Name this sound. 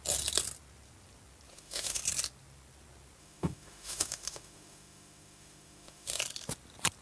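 tortoise eating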